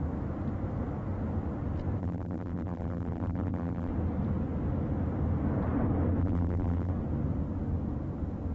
Gáldar, Gran Canarai, hydrophones in the sand
hydrophones burried in the sand of ocean's shore